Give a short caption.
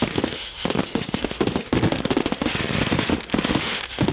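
Fireworks going off in a continuous barrage of rapid bangs packed closely together, with no pause.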